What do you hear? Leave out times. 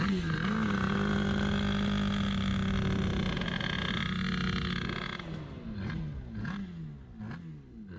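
Twin-cylinder 204cc two-stroke drag-scooter engine being blipped over and over.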